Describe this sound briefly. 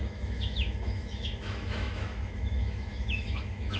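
Birds chirping in short repeated high notes.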